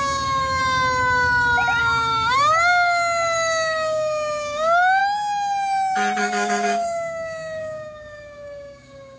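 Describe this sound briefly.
A fire engine's diesel engine rumbles steadily as it pulls out of the station, with a faint repeating beep.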